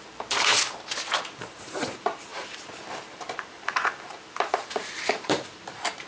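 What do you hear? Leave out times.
Handling noise from a USB cable being uncoiled and plugged into a power bank and an LED light pad: rustling and rattling of the cable with a series of small clicks.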